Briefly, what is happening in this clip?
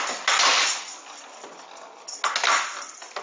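A showdown rally: the ball, which has metal beads inside, rattles as it rolls across the wooden table.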